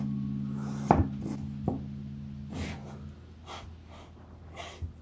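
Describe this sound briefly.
Kitchen knife slicing an avocado thinly on a wooden cutting board. There are several knocks of the blade against the board.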